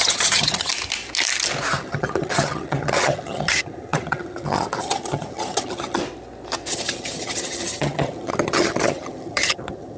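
Plastic pre-workout powder tub being opened and handled: the screw lid taken off, the inner seal torn and crinkled, and a plastic scoop dug into the powder. It comes as a run of irregular crackles, rustles and sharp clicks.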